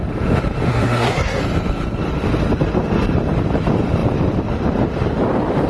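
Steady wind rushing over the microphone of a motorbike rider at road speed, with the rumble of the moving motorbike beneath it.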